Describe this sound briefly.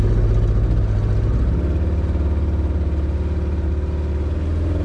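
Outboard motor of a small fishing boat running steadily under way, its note easing down slightly a couple of times.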